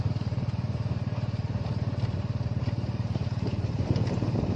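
Motorcycle engine of a tuk-tuk running steadily while under way, a low, fast, even pulsing.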